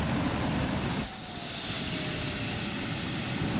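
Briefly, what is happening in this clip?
Handmade turbojet engine running with a steady roar, starting at full power with the afterburner lit.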